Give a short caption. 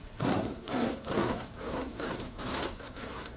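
A knife sawing through a crusty whole-wheat baguette on a wooden cutting board, making faint rasping strokes.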